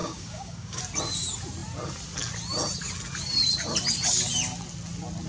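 Long-tailed macaques squealing, a run of short high calls that rise and fall, loudest around the middle.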